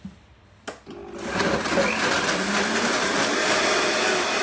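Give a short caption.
Blender spinning up after a couple of knocks and running steadily at high speed, blending a watery dressing of sesame seeds, lemon and dates.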